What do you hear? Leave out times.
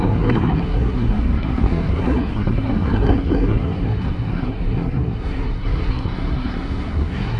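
Honda CBR 250R's single-cylinder engine heard from the rider's seat on the move, its revs rising and falling several times as the throttle opens and closes through the bends, over a steady rush of wind.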